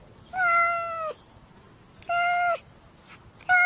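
Domestic cat meowing three times, each meow holding one pitch and dropping off at its end; the first is the longest and the last starts near the end.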